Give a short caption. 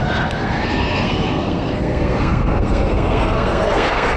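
JetCat P200 model jet turbine in flight.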